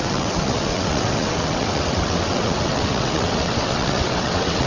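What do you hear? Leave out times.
A large waterfall heard close by, its water falling hard down the rock face: a steady, dense rush with no let-up.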